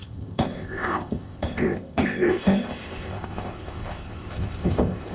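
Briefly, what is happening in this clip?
A ladle stirring tofu and shrimp in broth in a frying pan, knocking and scraping against the pan several times, with the liquid sloshing and simmering.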